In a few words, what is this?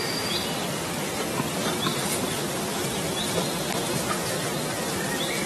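bird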